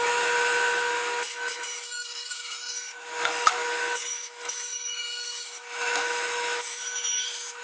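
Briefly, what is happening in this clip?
A bandsaw runs with a steady hum and makes several short angled cuts through maple end grain.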